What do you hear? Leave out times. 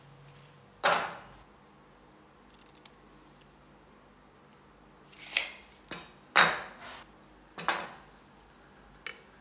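Scattered sharp knocks and clatter of a wooden blank and hand tools being handled and set down on the metal bed of a stationary wood lathe, about a dozen separate knocks over a low workshop hum.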